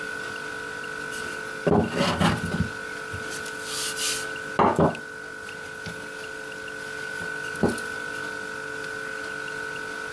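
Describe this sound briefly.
Wooden rolling pin knocking and rolling on a floured wooden board while pizza dough is rolled and pressed by hand: scattered short knocks.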